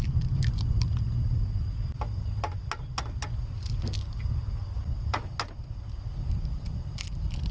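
Eggs frying in a pan on a portable gas stove, crackling and spitting in sharp irregular pops as more eggs are cracked into the pan. A steady low rumble runs underneath and drops away near the end.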